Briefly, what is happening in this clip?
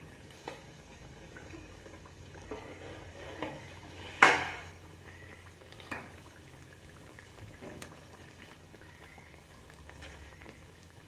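Bread pathiri deep-frying in hot oil in a kadai: a steady bubbling sizzle with several sharp pops.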